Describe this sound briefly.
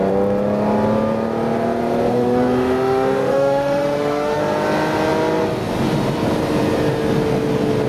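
Ferrari Testarossa's flat-12 engine heard from inside the cabin while driving hard.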